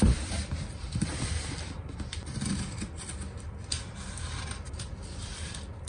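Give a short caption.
Cardboard shipping box being handled and opened.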